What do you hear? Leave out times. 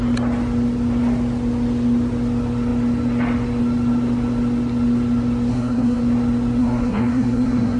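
A steady low hum, unchanging throughout, with a few faint brief soft noises over it.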